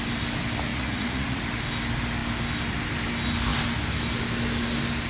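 Steady outdoor background noise with a low, even mechanical hum, like a distant engine or machine running.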